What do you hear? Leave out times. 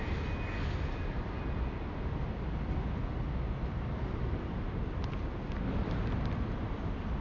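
Steady low rumble of an airport terminal's background noise.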